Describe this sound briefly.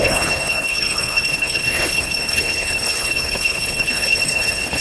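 Steady high-pitched drone of forest insects, with a few faint ticks and rustles.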